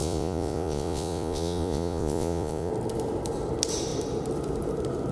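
Ambient noise: a steady low rushing sound scattered with brief crackles and clicks.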